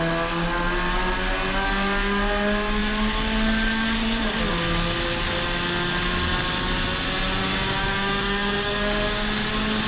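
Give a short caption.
Suzuki Swift Sport race car's 1.6-litre four-cylinder engine accelerating hard.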